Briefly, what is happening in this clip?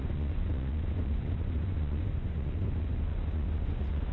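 Radio-controlled Extra 330S aerobatic model airplane in flight: a loud, steady rumble and rush of engine and wind noise with no clear engine tone.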